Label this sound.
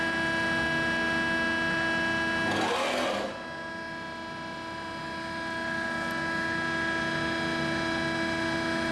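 hydraulic press brake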